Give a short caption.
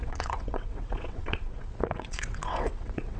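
Close-miked mouth sounds of eating soft cream cake: chewing with irregular short, sharp wet clicks and smacks.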